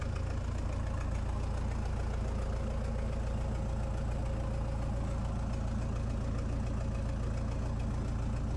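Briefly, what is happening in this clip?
Backhoe tractor's engine idling steadily, with an even low hum and a constant tone above it.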